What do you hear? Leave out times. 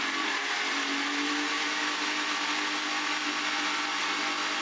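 Electric jigsaw cutting a wooden plank.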